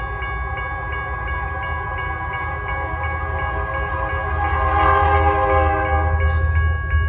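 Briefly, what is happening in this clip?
Grade-crossing signal bell ringing with fast, even strokes.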